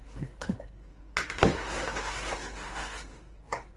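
Small objects handled on a table: a few light clicks and knocks, with about two seconds of rustling in the middle as a disposable cloth is handled and the cap comes off a bottle of wood oil.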